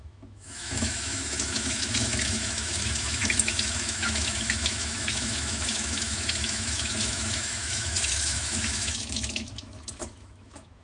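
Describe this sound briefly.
A few sharp, irregular knocks of a chef's knife trimming celery on a wooden cutting board.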